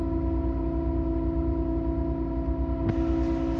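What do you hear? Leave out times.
Steady drone of a ship's engines and machinery heard on deck.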